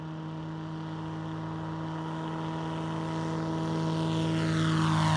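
Light aircraft's Viking 130 engine, a Honda-derived four-cylinder, and propeller at takeoff power during the takeoff roll and climb-out. The steady drone grows louder as the plane comes closer, and its pitch drops as it passes near the end.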